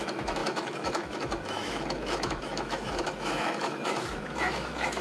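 Cricut Explore Air 2 cutting machine making a cut: its motors whir with rapid clicking as the blade carriage moves over the cutting mat.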